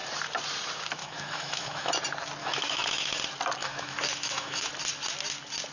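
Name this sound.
airsoft gun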